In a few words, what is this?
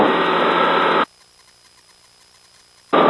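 radio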